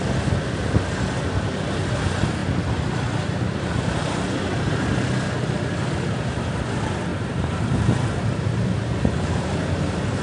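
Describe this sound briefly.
Road and traffic noise heard while riding a motorbike through city streets.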